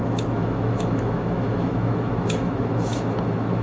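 Grooming scissors snipping a dog's long fur, about five short, crisp snips at uneven intervals, over a steady low hum.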